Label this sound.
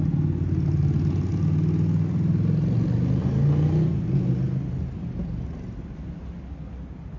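motor vehicle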